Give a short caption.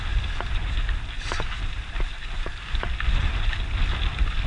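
Mountain bike riding over a dirt singletrack: a steady rumble of wind on the microphone, with scattered sharp ticks and rattles from the bike as it goes over the rough ground.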